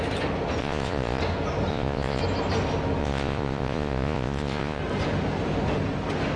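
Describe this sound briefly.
Diesel locomotive hauling a few freight cars approaches and passes close by, its engine running steadily under the rumble of the train, with the wheels clicking over rail joints.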